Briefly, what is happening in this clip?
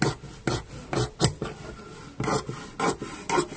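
Large tailor's shears cutting along a chalk line through trouser cloth.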